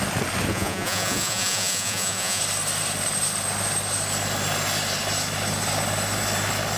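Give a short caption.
Turbine helicopters running with rotors turning, in several cut-together shots: first a Hughes 500 on the ground, with rotor chop under a high turbine whistle.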